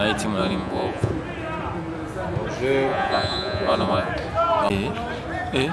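Men's voices talking and calling out across the pitch, with a few dull thuds of a football being kicked.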